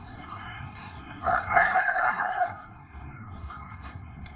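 A rooster crowing once, a single call of about a second and a half starting about one and a half seconds in.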